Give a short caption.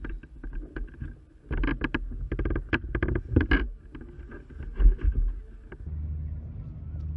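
A small sailboat on its mooring: irregular knocks and sloshing as water slaps against the hull.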